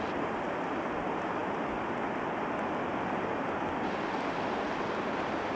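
Steady rush of a swollen, muddy river in spate flowing fast, with a single brief tick near the start.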